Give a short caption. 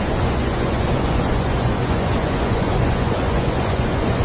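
Steady, unbroken rush of turbulent water pouring out through a partly opened steel sluice gate of a river barrage and churning in the channel below.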